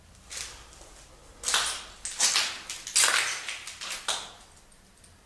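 Footsteps scuffing and crunching on a gritty, debris-strewn floor: about half a dozen irregular steps, the loudest in the middle.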